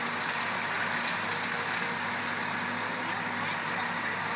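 Tracked excavator's diesel engine running steadily while its demolition grapple tears at a house roof, with a few sharp wood cracks and snaps in the first couple of seconds.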